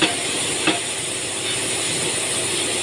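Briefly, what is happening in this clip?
Steady hum of factory machinery.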